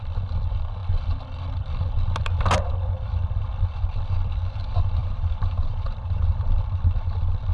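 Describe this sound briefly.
Steady loud wind rumble on the microphone of a camera riding on a mountain bike.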